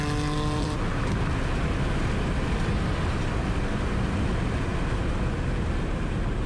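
Turbocharged Nissan 350Z HR's 3.5-litre V6 pulling hard under load from inside the cabin, its engine note running on just after a gear change. About a second in, the engine note drops away, leaving loud, steady wind and road noise at speed.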